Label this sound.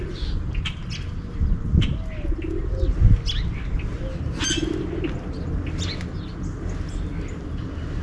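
birds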